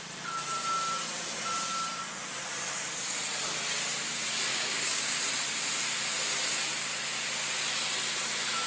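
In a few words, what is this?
boom lift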